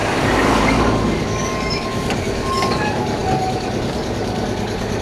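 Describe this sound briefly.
Ichibata Electric Railway 5000 series electric train pulling in and slowing to a stop.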